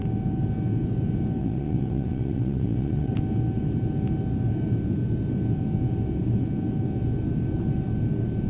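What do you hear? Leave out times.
Jet airliner cabin noise during the climb after takeoff: a dense, steady rumble of engine and airflow heard from inside the cabin, with a thin, steady high whine over it.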